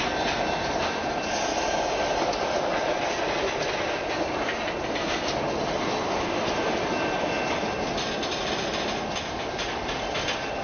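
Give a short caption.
Freight train's tank cars rolling steadily past close by, their wheels clacking as they cross the track diamonds, with a faint thin squeal from the wheels.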